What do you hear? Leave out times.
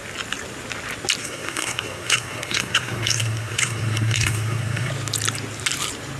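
Close-miked chewing and mouth sounds of a person eating mutton biryani by hand: a steady run of short, wet clicks.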